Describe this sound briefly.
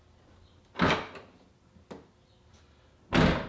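Chevy Cruze trunk lid being shut, its latch clunking.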